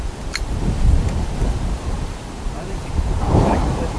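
A single sharp metallic click about half a second in as the single-shot TC Contender pistol is handled while being readied to fire. Low wind rumble on the microphone runs underneath.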